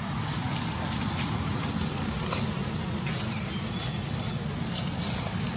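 Steady outdoor background noise: a low, flickering rumble with a constant high hiss above it and a few faint ticks. No monkey calls stand out.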